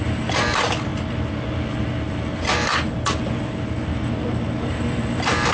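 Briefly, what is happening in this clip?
Lionel O-gauge #44 missile launch train running slowly on three-rail track.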